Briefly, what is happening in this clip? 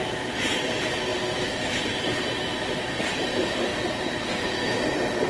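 Union Pacific freight train of tank cars rolling past: a steady rumble of steel wheels on rail with occasional sharp clicks over the rail joints, swelling a little now and then.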